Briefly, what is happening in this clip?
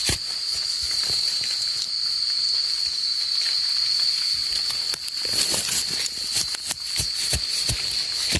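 Crickets keep up a steady high trill, with sharp scrapes and knocks from a metal blade digging into damp soil.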